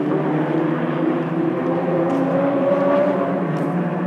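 Engines of small open-wheel single-seater race cars running past on the track, a steady engine note whose pitch rises slightly about halfway through as they accelerate.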